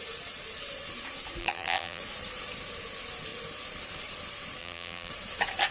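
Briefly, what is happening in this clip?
Food frying in oil in a cooking pot: a steady sizzle.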